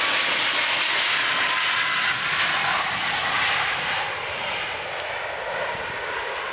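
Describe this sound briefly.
Boeing 737 MAX 8's CFM LEAP-1B turbofans at takeoff thrust as the airliner lifts off and climbs away.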